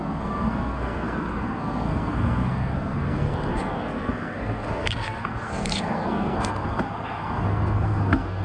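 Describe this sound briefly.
Road traffic noise.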